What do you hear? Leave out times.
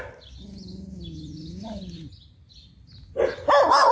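A schnauzer barking in short bursts of several barks at a time, with pauses between them.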